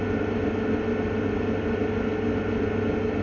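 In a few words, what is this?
potter's wheel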